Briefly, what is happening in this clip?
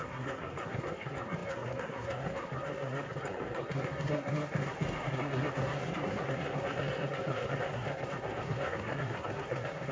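Engine of a 1926 Rumely M winch tractor running steadily while the tractor is driven, with a fast, even beat.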